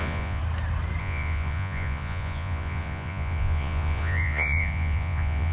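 Birds chirping in short rising-and-falling calls, loudest about four to four and a half seconds in, over a steady low hum.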